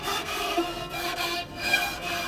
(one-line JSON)
{"title": "bonifazius, bürknerstr. - kaputte geige, mädchen spielt", "date": "2008-11-18 18:00:00", "description": "18.11.2008 19:48 kaputte geige, bogen ohne kolophonium, mädchen spielt / broken violin, no colophony for bow, little girl playing", "latitude": "52.49", "longitude": "13.43", "altitude": "50", "timezone": "Europe/Berlin"}